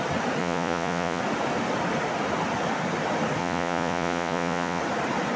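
Steady rush of a fast-flowing river running over rapids.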